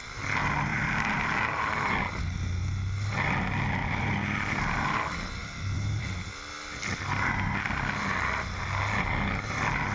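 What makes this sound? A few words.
string trimmer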